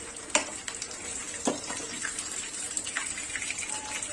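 Hot frying oil sizzling with a steady hiss and a few sharp crackles.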